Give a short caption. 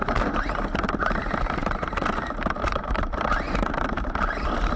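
Team Magic E6 III electric RC car driving hard over rough grass, heard from on board: a wavering motor whine that rises and falls with the throttle under a steady rush of tyre and wind noise, with frequent knocks from bumps.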